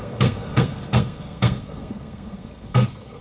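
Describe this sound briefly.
Small ride-on locomotive's engine running as it pulls a loaded ballast car.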